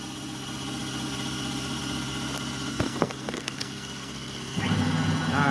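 CNC gantry mill humming steadily right after finishing its cut, with a few sharp clicks near the middle. About four and a half seconds in, the axis motors start moving the gantry head off the part: the hum gets louder and a whine rises in pitch.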